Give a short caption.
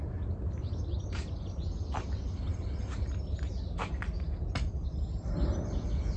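Outdoor ambience: a steady low rumble of wind on the microphone, with faint bird chirps and a few sharp clicks scattered through.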